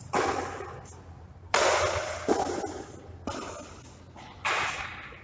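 Badminton rackets hitting a shuttlecock back and forth in a rally: a sharp hit roughly every second, each ringing on briefly in the echoing hall.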